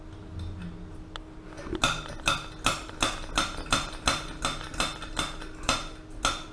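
About a dozen sharp metallic clicks, evenly spaced at roughly three a second, each with a short ring, made at the burner of a vintage brass gasoline blowtorch as it is being lit. A steady low hum runs underneath.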